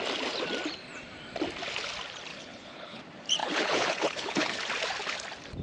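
A hooked bowfin thrashing and splashing at the water's surface as it is reeled in to the bank, in several bursts, the longest about three and a half to five and a half seconds in.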